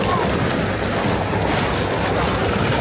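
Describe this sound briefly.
Wind noise on the microphone over a steady wash of sea water at the shore.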